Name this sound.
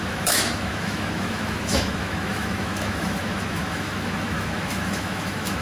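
food bag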